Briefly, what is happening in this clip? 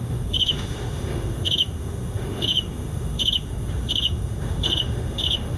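A short, high chirping call repeated over and over from an unseen animal.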